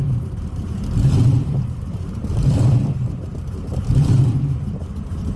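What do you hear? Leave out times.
Holden Premier's engine running at idle from its exhaust.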